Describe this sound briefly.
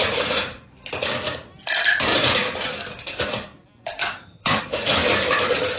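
Ice cubes clattering into a stainless steel cocktail shaker tin as it is filled with ice, in several separate rattling bursts.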